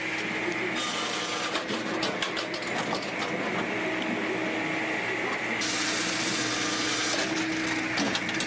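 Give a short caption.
Firewood processor at work, a combined machine that saws, splits and conveys logs.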